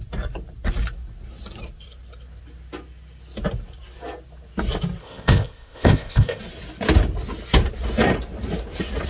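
Clicks and knocks of a pickup camper shell's side window being unlatched and swung open, then a run of louder knocks and rubbing as things are handled in the carpeted truck bed.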